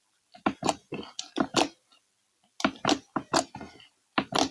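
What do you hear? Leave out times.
Slime being kneaded and folded by hand, giving irregular clusters of sharp clicks and pops, with a few short pauses.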